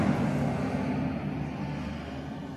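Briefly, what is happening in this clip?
A fire engine driving past.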